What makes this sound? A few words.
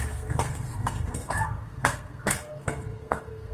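clicks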